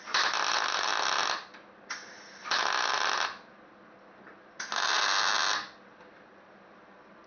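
MIG welder arc crackling in three bursts of about a second each, with a couple of brief spurts between, as short runs of weld are laid on a steel bump stop bracket to fill a crack and build up thin metal.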